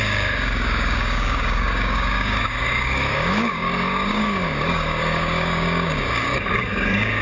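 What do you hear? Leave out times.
Honda VTR's V-twin engine heard on board while riding, with wind rushing over the microphone.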